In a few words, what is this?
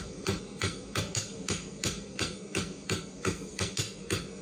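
hammer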